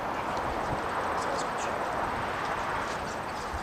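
Steady outdoor background hiss with a faint, high insect trill and a few faint short ticks about one and a half and three seconds in.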